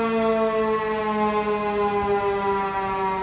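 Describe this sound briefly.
H&B Denver Quadruplex electromechanical tornado siren sounding a short blast, super loud.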